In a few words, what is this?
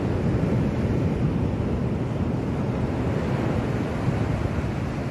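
ocean surf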